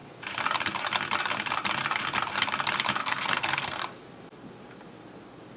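Fast typing on an ErgoDox EZ split mechanical keyboard with Kailh Black switches: a dense run of key clacks starting about half a second in and lasting about three and a half seconds, then stopping.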